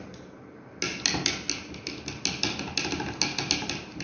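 Steel spoon clinking against the inside of a glass tumbler while stirring a drink with ice cubes to dissolve the sugar: quick light taps about four a second, starting after a short pause about a second in.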